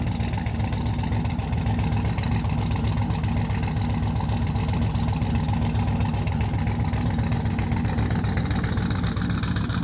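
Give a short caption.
Twin-turbocharged LSX V8 in a 1972 Camaro idling steadily.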